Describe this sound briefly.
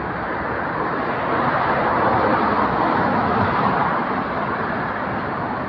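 City street traffic.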